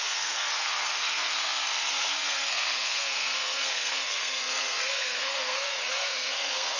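Super stock diesel 4x4 pickup truck's turbocharged engine at full power under load, pulling the sled. A loud, steady howl with a wavering pitch and a high steady whistle over it.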